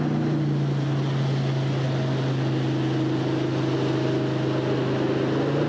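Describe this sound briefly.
A motorboat's engine drones steadily as the boat speeds past.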